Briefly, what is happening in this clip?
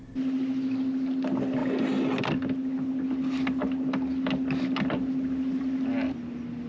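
Small outboard motor running at trolling speed with a steady hum. A run of knocks and clicks.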